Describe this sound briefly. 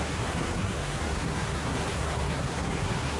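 Wind buffeting the microphone on a boat, over water washing against the hull and a steady low rumble.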